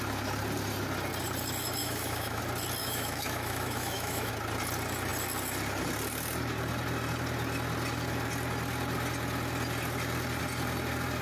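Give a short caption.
Diesel tractor engine running steadily while the tractor drives slowly across a field, heard from the driver's seat close to the engine.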